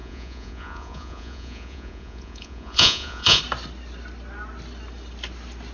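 Two sharp knocks about half a second apart a little past the middle, with a faint click just after the start, over a low steady hum.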